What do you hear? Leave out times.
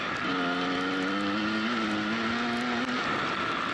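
Off-road motorcycle engine running under constantly changing throttle, its pitch wavering and rising and falling as the bike is ridden.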